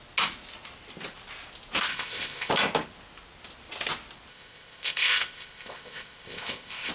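Plastic strapping bands being pulled off a shrink-wrapped cardboard box while the box is handled: a series of sharp plastic snaps and crinkles, about six in all.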